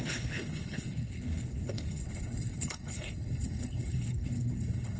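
Outdoor pond-bank ambience: steady low background noise with a few faint bird chirps, broken by a single sharp click about three seconds in.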